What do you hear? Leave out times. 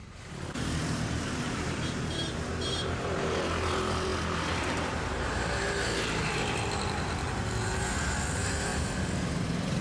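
Road traffic: motor vehicles running past close by.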